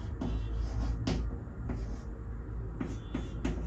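Chalk writing on a chalkboard: faint, scattered taps and short scratches as letters are written.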